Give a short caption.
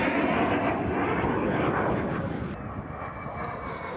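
Jet aircraft passing, a loud steady engine rush whose tone sweeps slowly up and down.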